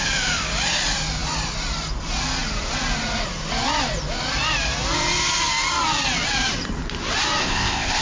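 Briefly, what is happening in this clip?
Three-inch FPV racing quadcopters (one a BetaFPV Twig on 4S) flying, their motors whining.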